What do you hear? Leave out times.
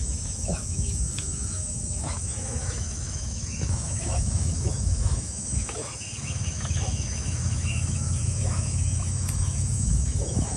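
Steady, high-pitched chorus of insects such as crickets or cicadas, over a low rumble and a few scattered small clicks.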